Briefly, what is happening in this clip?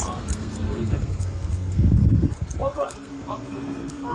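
Players' shouts and calls during a small-sided football match on artificial turf, with scattered sharp knocks of the ball being kicked.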